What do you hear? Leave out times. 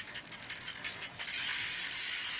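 Bicycle freewheel ratchet ticking as the wheel spins.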